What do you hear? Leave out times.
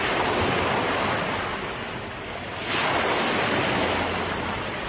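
Ocean surf: waves washing in.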